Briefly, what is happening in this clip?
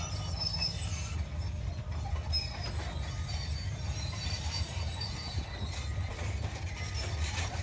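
Komatsu excavator's diesel engine running steadily while it works.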